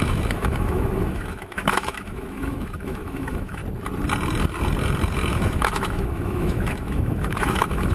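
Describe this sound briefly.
Mountain bike riding fast down a dirt 4X track: a loud, steady rumble of tyres on hard-packed dirt and rushing air, broken several times by sharp knocks from bumps, jumps and landings.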